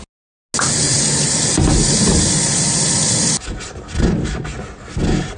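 Tap water running into a stainless-steel sink for about three seconds, with a knock near the start, then stopping. After it, rubber-gloved hands scrub burnt-on residue in a small saucepan, with rubbing strokes about once a second.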